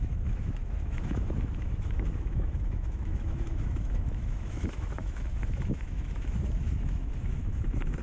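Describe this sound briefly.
Mountain bike riding down a leaf-covered dirt trail: steady tyre and ride noise with scattered sharp knocks and rattles from the bike over bumps, and wind buffeting the microphone.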